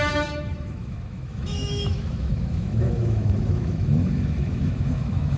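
A car horn gives a short toot, then a second, higher toot about a second and a half later, over the low running of car engines pulling away slowly.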